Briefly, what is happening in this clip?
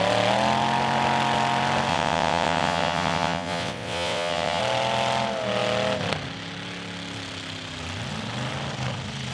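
Demolition derby car engines revving hard.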